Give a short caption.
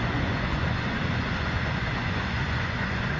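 A pair of Class 60 diesel freight locomotives, with eight-cylinder Mirrlees engines, hauling tank wagons past.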